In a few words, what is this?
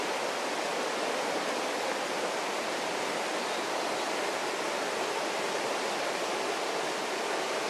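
stream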